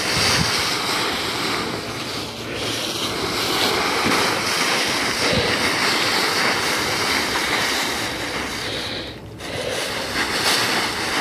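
Dry fallen leaves rustling and crunching steadily as a puppy bounds and burrows through a leaf pile, with a brief lull about nine and a half seconds in.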